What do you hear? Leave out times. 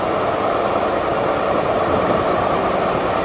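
Diesel engine of a High Speed Train (InterCity 125) Class 43 power car running, a low steady drone.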